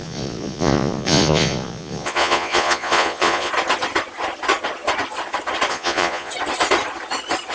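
Chopsticks and a metal fork clicking and scraping against a ceramic plate while cooked instant noodles are tossed and lifted: a quick, uneven run of small clicks from about two and a half seconds in, after a couple of louder knocks early on.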